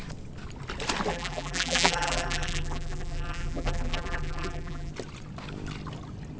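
Water splashing beside a fishing boat as a hooked smallmouth bass is fought to the side for a hand landing, with wind buffeting the microphone. A brief rushing splash comes about one and a half seconds in and a low wind thump about three and a half seconds in.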